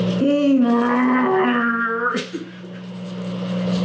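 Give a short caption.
Bathroom ceiling exhaust fan running with a steady hum, with a toothbrush scrubbing faintly.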